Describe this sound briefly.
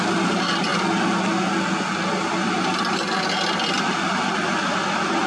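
Loaded SHACMAN F3000 dump truck's Weichai 10-litre inline six-cylinder turbo diesel running steadily as the truck pulls away through loose soil.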